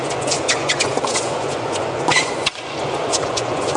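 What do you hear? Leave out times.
Tennis rally on a hard court, opening with the serve: rackets strike the ball back and forth, with sharp shoe squeaks and scuffs on the court between shots.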